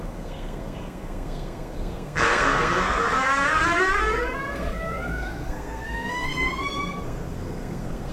while windows are open, Maribor, Slovenia - doors, cafetera, clock
creaking doors, walk from east to west side
12 April 2013